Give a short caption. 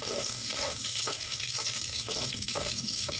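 Whole garam masala, dried red chillies and a bay leaf sizzling in hot mustard oil in a kadai, the tempering being stirred.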